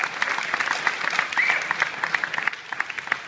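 Audience applauding. The clapping is dense at first and thins out to a few scattered claps near the end.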